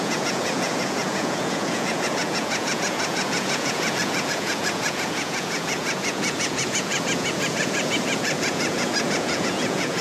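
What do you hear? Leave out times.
Laughing gulls mating.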